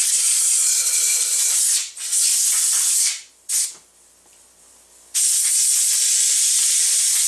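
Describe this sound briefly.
Compressed air hissing from a pistol-grip air blow gun as it blows out an AR-15 lower receiver.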